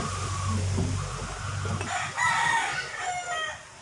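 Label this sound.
rooster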